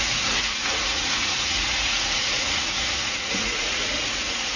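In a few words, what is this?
frying food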